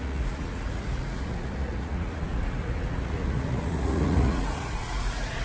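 City traffic on a rain-wet street: cars driving by with tyres hissing on the wet pavement, and one vehicle passing close, getting louder about four seconds in.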